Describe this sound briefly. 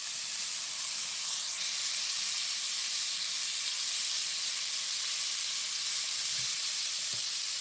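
Beef pieces sizzling in hot oil in a pot while being stirred, with occasional light knocks and scrapes of a silicone spatula against the pot.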